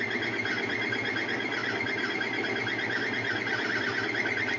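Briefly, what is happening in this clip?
Frigidaire 1-18 washer spinning its tub, a steady mechanical hum with a fast, evenly repeating high-pitched squeak over it.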